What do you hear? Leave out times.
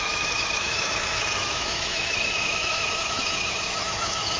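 Traxxas TRX-4 RC trail crawler running on a Deep Terrain Traxx track set, its electric drivetrain giving a steady whine that wavers up and down in pitch with the throttle, over the rattle of the tracks.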